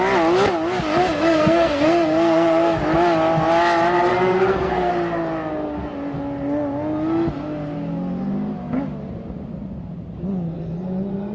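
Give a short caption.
Porsche 997 GT3 Cup's flat-six racing engine revving hard and falling back again and again as the car accelerates, brakes and shifts through a tight coned course, with a few sharp cracks and tyres squealing in the corners.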